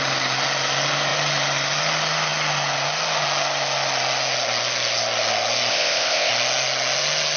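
Diesel engine of a red International Harvester pulling tractor running at full throttle under load as it drags the sled, black smoke pouring from the stack: a loud, steady heavy drone with a hiss high above it.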